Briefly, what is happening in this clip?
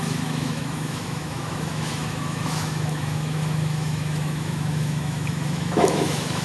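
A steady low motor hum, with two short sharp clicks.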